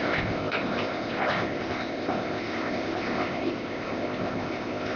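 Chicken pieces frying in oil in a stainless steel kadai with a steady sizzle, while a wooden spatula stirs them, with a few light scrapes against the pan in the first second and a half.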